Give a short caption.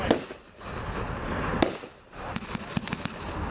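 A 20-shot 500-gram consumer fireworks cake (Red Apple Fireworks 'Pagoda') firing shot after shot.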